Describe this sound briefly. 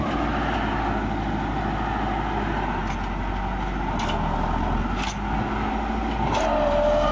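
Massey Ferguson 375 tractor's four-cylinder diesel engine running hard under heavy load, pulling a five-tine chisel plough deep through the soil.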